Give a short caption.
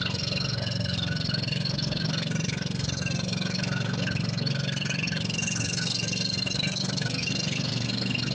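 Small outrigger fishing boat's engine running steadily under way, a constant low drone with a continuous hiss of wind and water over it.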